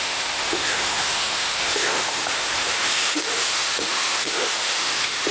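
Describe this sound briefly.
Pork large intestines and green bell peppers sizzling steadily in a hot wok, with many short scrapes and taps as a wooden spatula stirs them against the pan.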